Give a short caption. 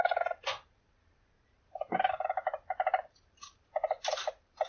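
Weasel purring: a string of short trilling calls in uneven bursts with pauses between.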